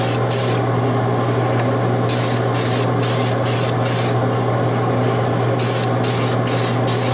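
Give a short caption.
Aerosol can of adhesion promoter spraying in long hissing passes over a steady spray-booth fan hum.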